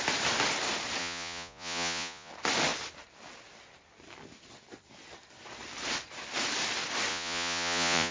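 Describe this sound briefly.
Large woven plastic sack rustling and crinkling as it is lifted and handled, in long noisy stretches.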